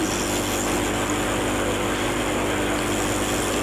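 Hot-air rework station blowing steadily, an even hiss over a low hum, as hot air is played on a buck-converter chip on an LED TV main board to desolder it.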